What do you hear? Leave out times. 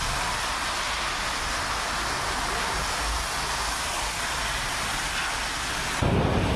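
Hurricane-force wind and rain.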